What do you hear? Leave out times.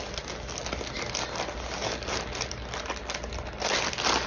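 Clear plastic packaging crinkling and rustling as a T-shirt is pulled out of it and shaken open.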